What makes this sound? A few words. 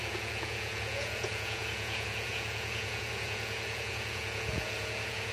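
hum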